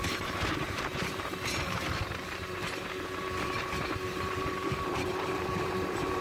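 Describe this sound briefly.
Outboard motor of a small jon boat running steadily under way, with wind and water rushing past the hull.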